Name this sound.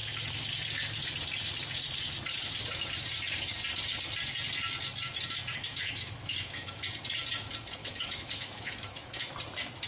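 sizzling sauce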